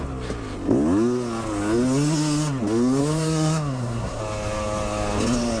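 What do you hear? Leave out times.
Yamaha dirt bike engine revving up and down again and again as the throttle is opened and closed through the turns of a trail. Wind rushes over a helmet-mounted microphone, with scattered clattering.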